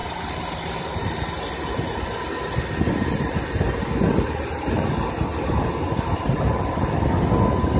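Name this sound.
tractor engine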